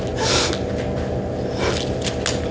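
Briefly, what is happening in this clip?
A woman crying: a few short sobbing, sniffling breaths over a faint steady hum.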